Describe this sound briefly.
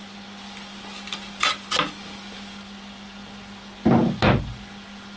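CNC-cut birch plywood pieces knocking together as they are handled.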